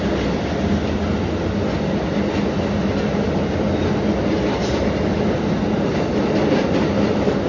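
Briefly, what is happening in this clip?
A train rolling past.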